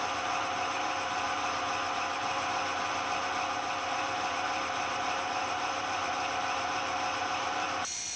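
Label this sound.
lathe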